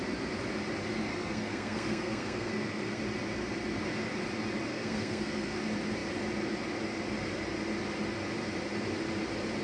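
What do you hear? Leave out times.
Industrial fan of a powder-coating installation running steadily: an even rushing of air with a low hum underneath.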